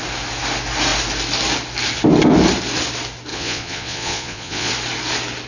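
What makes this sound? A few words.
packing paper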